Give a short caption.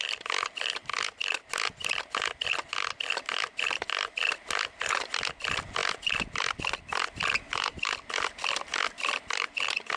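Bow drill for friction fire: a willow spindle, turned by a pine bow with a nylon cord, grinding in a willow hearth board.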